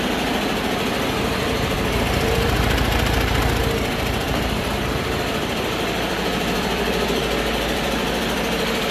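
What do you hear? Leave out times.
2021 Detroit Diesel DD13 inline-six diesel engine running on a test stand, steady, a good used engine on its test run.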